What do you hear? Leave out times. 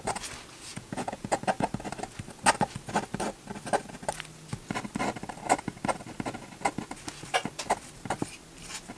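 Sakura Pigma Micron fineliner pen drawing on paper: a dense run of quick taps and scratches as the nib dashes out many short strokes, with a few brief pauses.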